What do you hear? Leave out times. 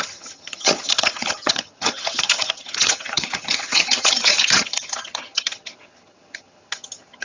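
Clear plastic card sleeves crinkling as trading cards are handled and slipped into them.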